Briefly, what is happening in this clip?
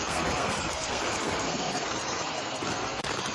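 Heavy rain pouring onto wet paving, a dense crackling patter.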